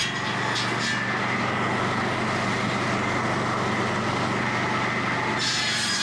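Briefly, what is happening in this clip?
Sawmill board edger running with a steady mechanical hum.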